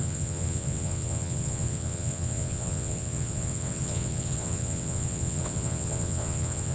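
Insects trilling in a steady, unbroken high-pitched chorus from the riverbank vegetation, over a low steady rumble.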